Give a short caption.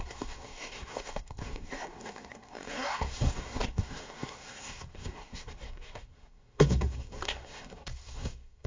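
Cardboard shipping case being opened and unpacked by hand: packing tape tearing, cardboard scraping and rustling, and knocks and thuds as the inner cases and boxes are pulled out and set down.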